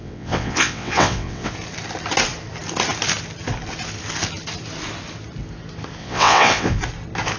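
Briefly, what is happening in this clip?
Foil-wrapped Panini Mosaic basketball card packs being handled and torn open by hand.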